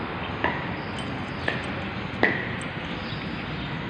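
Three short, light clinks, each with a brief ringing tone, spaced about a second apart, over a steady hum of background noise.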